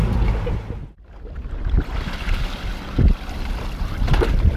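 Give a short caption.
Wind buffeting the microphone over water sloshing around a kayak.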